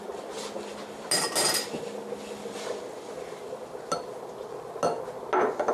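Clinks of a china saucer and a spoon: a quick cluster of ringing clinks about a second in, then two single sharp clicks and a short rattle near the end, over a faint steady hum.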